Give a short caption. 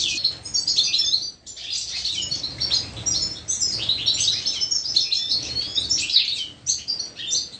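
A flock of European goldfinches chattering, a dense run of quick, high, tinkling twitters that carries on with only brief pauses.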